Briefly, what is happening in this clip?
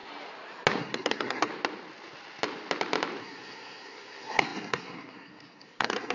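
Fireworks display.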